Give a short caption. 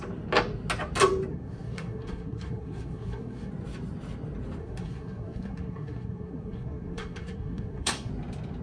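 Scattered metallic clicks and clinks of a hand tool turning the 10 mm nuts off a gas boiler's burner door, in short clusters with quiet gaps between.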